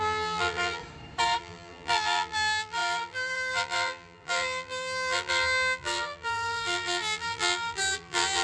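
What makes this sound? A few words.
bus horn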